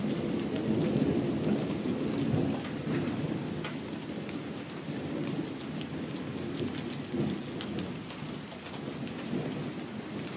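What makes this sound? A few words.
thunderstorm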